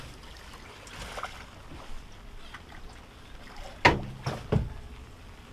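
Two dull knocks on the boat about three-quarters of a second apart, a little past three and a half seconds in, as a fishing rod is pulled from its holder and swept back to set the hook, over a steady low noise of wind and water.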